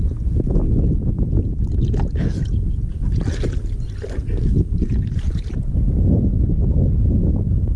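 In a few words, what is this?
water splashing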